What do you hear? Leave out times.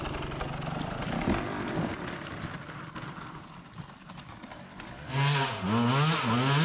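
KTM enduro dirt bike engine revving on a steep hill climb, the throttle opened and closed in repeated rises and falls.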